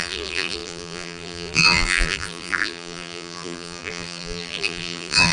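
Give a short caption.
A metal fork clinking and scraping against a ceramic bowl as pasta is picked up.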